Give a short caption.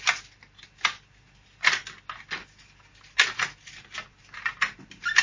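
Hard plastic parts of a tower fan's stand clicking and knocking as they are handled and fitted onto the fan body.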